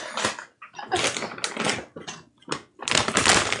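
Whole almonds rattling and clicking as they are poured and scooped into a glass measuring cup. The clatter comes in short runs and is loudest about three seconds in.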